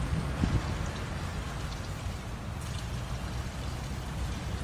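Water running from an outdoor wall tap and splashing onto a cat's fur and the stone paving below, a steady spatter, with a couple of soft knocks about half a second in.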